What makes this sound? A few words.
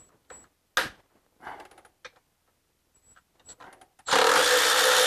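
power tool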